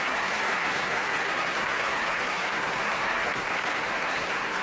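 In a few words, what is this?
applause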